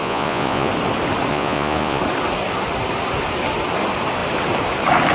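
Steady rush of a shallow stream running over stones, with two splashes near the end as bare feet kick through the water.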